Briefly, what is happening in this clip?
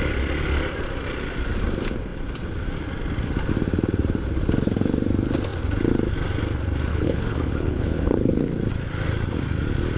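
Hero Xpulse 4V motorcycle's single-cylinder engine running as the bike is ridden off-road.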